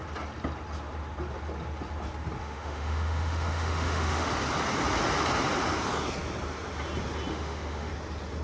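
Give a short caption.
Diesel engines of heavy earthmoving machinery running steadily under load.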